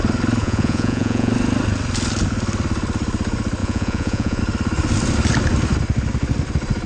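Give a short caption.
Dirt bike engine running at trail speed, its revs rising and falling as it picks over rough, rocky ground.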